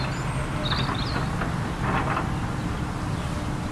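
A steady low rumble with birds chirping briefly over it about a second in.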